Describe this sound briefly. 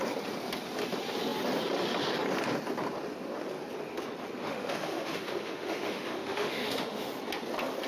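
Kyosho dNaNo 1/32-scale electric RC cars running on the track, a steady mechanical whirring with many small clicks.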